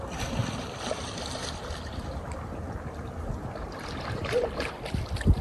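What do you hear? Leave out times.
A small boat on the water.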